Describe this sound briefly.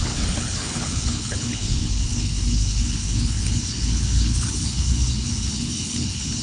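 Steady high chirring of evening insects, over an uneven low rumble of wind and handling noise on the microphone.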